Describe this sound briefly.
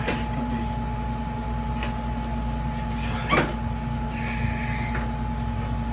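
Window air conditioner running with a steady low drone and a constant hum. A few light knocks sound over it.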